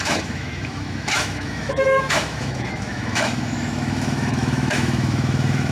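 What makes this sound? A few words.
shovel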